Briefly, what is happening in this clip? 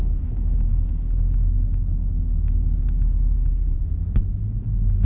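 Wind buffeting the parasail rig and its open-air camera microphone: a steady low rumble.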